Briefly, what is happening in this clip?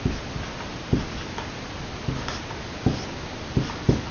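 Marker writing on a whiteboard: a run of about eight short taps and strokes at uneven spacing as characters are drawn.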